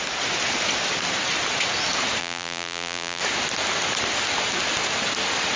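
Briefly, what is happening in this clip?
Heavy rain falling steadily.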